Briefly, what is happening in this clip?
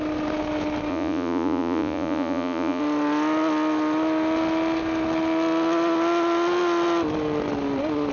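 Racing motorcycle engine at high revs heard from an onboard camera, with wind rush.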